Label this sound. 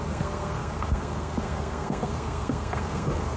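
honeybee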